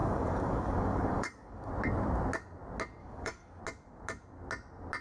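Hammer blows on a freeze plug driver, seating an expansion (core) plug in a small-block Chevy 350's engine block: sharp metal strikes about two a second, each with a brief ring, starting about a second in. Before them a steady rushing noise cuts off.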